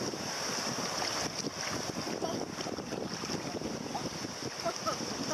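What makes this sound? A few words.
sea waves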